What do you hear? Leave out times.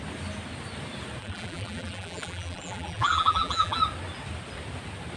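Zebra dove (perkutut) calling in four bursts of rapid staccato cooing notes.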